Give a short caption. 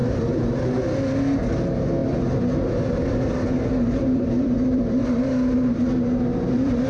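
Late model stock car's V8 engine heard from inside the cockpit, running at a nearly steady pitch for long stretches.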